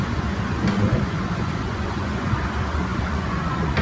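Steady low rumble of classroom background noise, with no speech and no distinct events.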